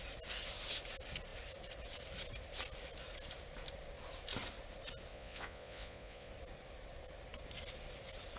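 Gloved hands working a small plastic wire clip and wiring loose under the hood: scattered faint clicks and rustles over a low steady hum.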